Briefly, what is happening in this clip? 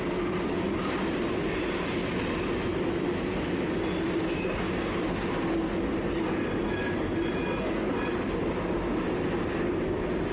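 Freight train of loaded hopper cars rolling steadily across a curved steel trestle bridge, making a continuous rumble and rattle of wheels on the steel structure. Faint high-pitched wheel squeals come and go from the curve.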